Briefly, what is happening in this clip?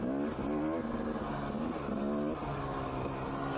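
Husqvarna TE250 two-stroke dirt bike engine revving up and down as the rider works the throttle.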